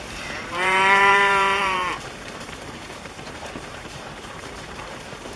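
A Charolais cow moos once, a single long, steady-pitched call starting about half a second in and lasting about a second and a half.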